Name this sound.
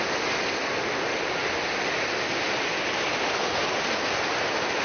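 sea waves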